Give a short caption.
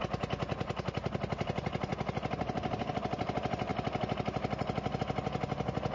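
A 1949 Field Marshall Series 2 single-cylinder two-stroke diesel tractor engine fired off with a shotgun-shell starting cartridge.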